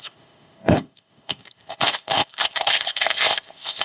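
A single knock on the tabletop about a second in, then about two seconds of crackling and crinkling from a foil booster-pack wrapper being picked up and handled.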